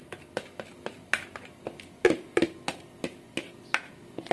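A series of sharp, irregular clicks and taps, about three or four a second, some with a short dull ring.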